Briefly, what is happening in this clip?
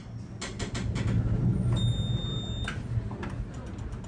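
Hydraulic passenger lift travelling: a steady low hum from the car and its pump.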